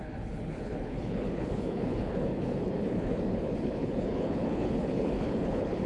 Recording of trains on "Red Bridge" in Bratislava, at this location railway line leads through city forest. Passenger train, freight trains.
Bratislavský kraj, Slovensko, 25 December 2020, 21:34